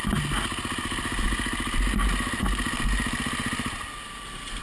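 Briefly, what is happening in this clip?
Enduro dirt bike engine running at low revs as the bike picks its way along a rough trail, with sharp knocks and clunks from the bike over the rocky ground.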